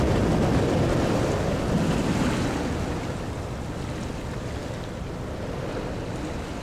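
Wind-driven waves lapping and breaking along a lake shore, with wind blowing across the water, fading gradually.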